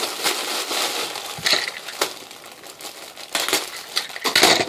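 Black plastic poly mailer bag crinkling and crackling as it is handled and opened. There are irregular rustles throughout and a few louder crackles, the loudest near the end.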